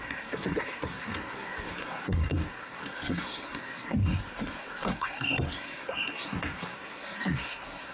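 Small waves slapping against the hull of a sit-on-top fishing kayak: irregular soft low thumps, roughly two a second, with a few louder ones, over light water noise.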